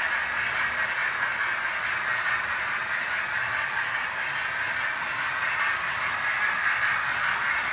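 OO gauge model trains running on the layout: a steady, even running noise of the motors and metal wheels on the rails.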